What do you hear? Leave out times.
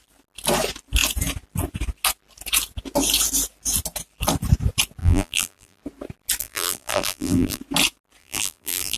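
Close-up chewing and crunching of rice, dal and fried onion pakora, with many sharp, irregular mouth smacks and clicks, and the wet squish of fingers mixing rice into dal on a steel plate.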